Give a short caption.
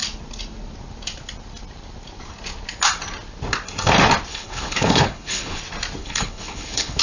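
Intermittent rustles and light taps of construction paper and a small glue bottle being handled as strip ends are glued down inside a woven paper basket. They come in two bunches.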